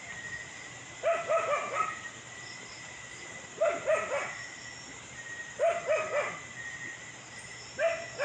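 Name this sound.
dog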